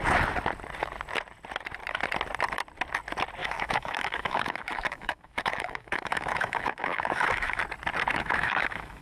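A fishing lure's cardboard box and plastic packaging being handled and opened close to the microphone: an irregular run of crackles, clicks and rustles.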